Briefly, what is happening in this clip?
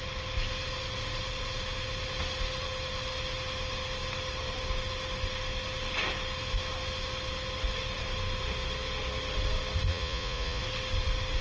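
Fishing boat's engine running with a steady hum over a low rumble.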